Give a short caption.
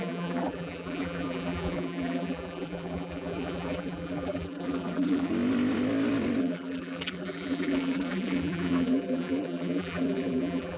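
Off-road racing motorcycle engine under hard throttle, revving up and dropping back again and again.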